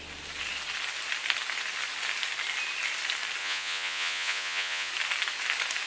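Rain falling steadily on forest leaves: an even hiss dotted with many small drop hits.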